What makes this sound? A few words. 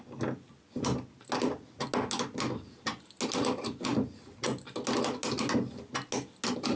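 wrench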